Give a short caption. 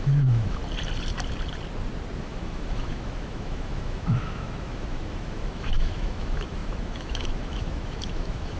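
A small hooked fish splashing at the surface and dripping water as it is lifted beside a kayak, with scattered small splashes and drips.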